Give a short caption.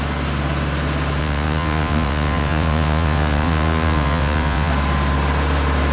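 Branson 4520 compact tractor's diesel engine running steadily while it drags a box blade over the dirt.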